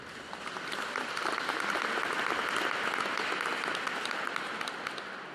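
Audience applauding, with one nearby pair of hands clapping sharply and unevenly above the crowd. The applause dies away over the last couple of seconds.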